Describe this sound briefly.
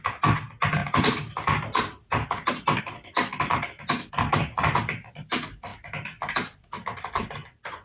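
Fast touch-typing on a cheap basic keyboard with small, closely spaced keys, at about 59 words per minute.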